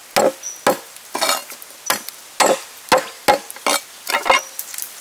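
Cleaver chopping down onto a wooden board while slicing a firm root into pieces: about a dozen sharp chops at an uneven pace, roughly two a second.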